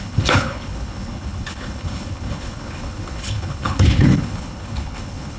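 Young red fox playing with an apple on a cloth over a wooden floor: a light tap about half a second in, then two dull thumps in quick succession past the middle as it pounces and noses at the apple.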